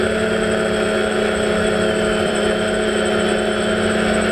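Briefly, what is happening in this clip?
Electric motors and propellers of a small camera drone, heard through its onboard camera, running with a steady buzzing whine.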